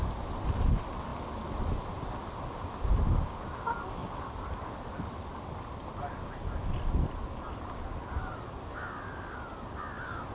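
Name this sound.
crow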